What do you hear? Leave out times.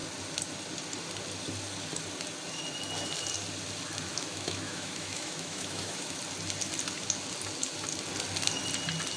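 Chopped onions frying in hot oil in a kadai.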